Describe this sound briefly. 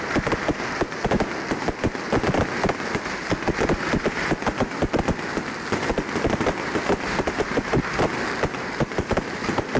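Fireworks barrage.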